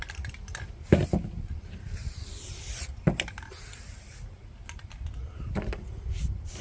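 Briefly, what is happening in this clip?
Aerosol spray paint cans being shaken, the mixing ball rattling in quick clicks, with a few short hisses of paint sprayed onto wood.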